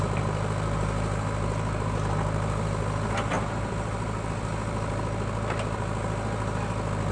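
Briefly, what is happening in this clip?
Backhoe loader's diesel engine running steadily.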